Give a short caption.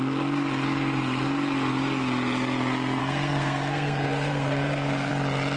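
Competition pulling tractor's engine running at high revs under load.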